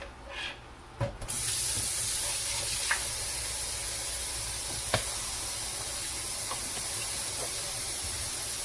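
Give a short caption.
Kitchen tap running into a bowl in a stainless steel sink.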